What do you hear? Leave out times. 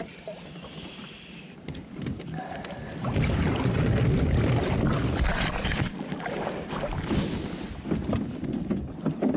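Plastic sit-on-top kayak being paddled: irregular swells of paddle splashing and water sloshing against the hull, with a few short knocks.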